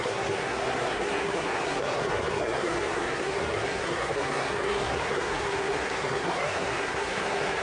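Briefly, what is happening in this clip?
River water rushing steadily past a gravel bar: a constant, even hiss.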